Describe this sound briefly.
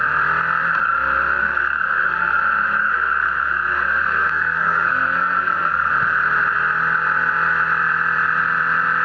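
Motorcycle riding on the road, heard from a camera mounted on the back of a BMW R1200GS beside its exhaust, the engine note rising and falling with the throttle.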